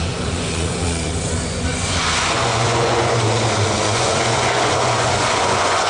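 PT6 turboprop engine and propeller of a turbine-converted PZL-104 Wilga aircraft, with a steady low tone, then growing louder from about two seconds in.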